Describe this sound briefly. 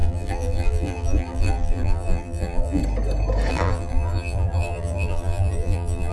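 A small metal fork stirring liquid jelly in a glass bowl, tapping and scraping against the glass.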